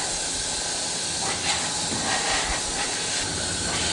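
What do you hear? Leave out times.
Steady workshop machinery noise: a strong high hiss over a low steady machine hum, with a few faint knocks scattered through.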